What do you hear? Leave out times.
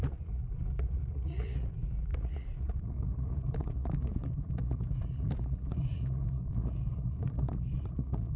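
Mountain bike riding over a leaf-covered dirt trail, heard from a camera mounted on the bike: a constant low rumble with many small clicks and rattles from the tyres and the bike over the ground.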